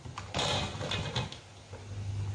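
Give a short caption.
Metal ladle clanking and scraping against an aluminium wok as pieces of corn on the cob are added to crabs and stirred.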